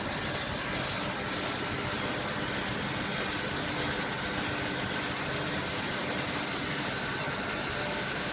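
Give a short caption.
Steady running noise of straw pellet production line machinery: a constant hum with a steady low tone under a broad, even hiss.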